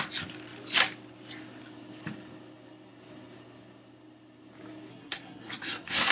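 Handling noise from a toy doll moved about close to the webcam microphone: scattered rustles and light knocks, with a louder scraping rustle near the end.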